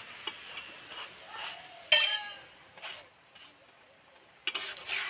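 Metal spatula clinking and scraping on an iron tawa while pressing a paratha frying in mustard oil: lighter taps, one sharp ringing clink about one and a half seconds in, and a scrape near the end.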